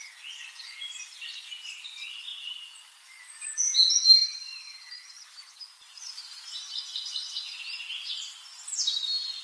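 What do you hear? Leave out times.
Small songbird singing.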